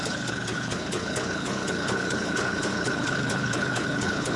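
IZh Planeta's single-cylinder two-stroke engine running steadily while it warms up after a cold start, with a steady high ringing tone and regular sharp ticks. It runs strained because its muffler is clogged.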